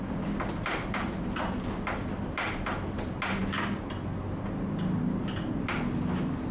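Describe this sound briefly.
Scattered clicks, knocks and light clatter of plastic and metal parts being handled inside an opened HP LaserJet P3005 laser printer during reassembly.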